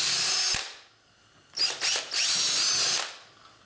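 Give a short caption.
Power drill with a 5/32-inch bit drilling screw holes through a clear polycarbonate plate.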